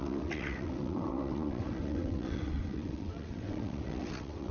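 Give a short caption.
Steady low outdoor background rumble with a few faint soft knocks, as someone walks across grass carrying the recording phone.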